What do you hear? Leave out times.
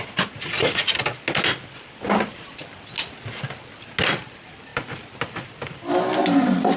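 Utility knife scoring and cutting a white sheet along a steel ruler on a wooden board: a run of short scraping strokes and sharp clicks at irregular intervals.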